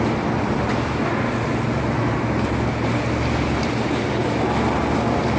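Steady low hum of a parked electric commuter train standing at the platform with its onboard equipment running.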